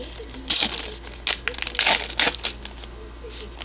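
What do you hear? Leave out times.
Trading card pack wrapper being torn open and crinkled: a series of short rips and crinkles.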